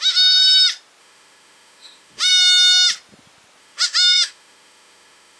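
Goat kid bleating three times in a high-pitched, steady voice, each bleat under a second long.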